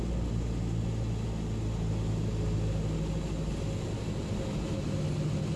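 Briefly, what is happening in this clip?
Single-engine light airplane's piston engine and propeller droning, heard from inside the cockpit, as the plane lands and rolls out on the runway.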